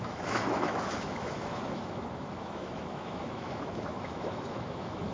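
Wind buffeting the microphone over a steady wash of sea noise, with a stronger gust about half a second in.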